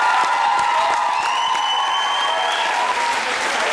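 School audience applauding and cheering steadily in a large hall, with a high, steady whistle lasting just over a second about halfway through.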